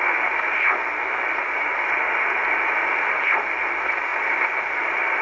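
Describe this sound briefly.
Icom IC-R8500 shortwave receiver in upper-sideband mode being tuned steadily up through the 14.7–14.95 MHz range.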